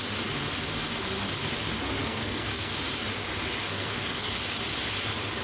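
Pork frying in a pan, giving a steady sizzling hiss.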